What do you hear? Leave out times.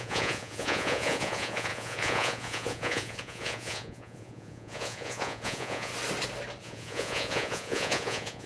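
Brown paper grocery bags rustling and crinkling as they are handled and set on a countertop, with scattered knocks and thumps.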